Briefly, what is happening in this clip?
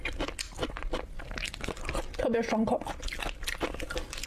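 Close-miked mouth sounds of crunching and chewing pickled bamboo shoots bitten from their plastic packets, with many short crisp crunches.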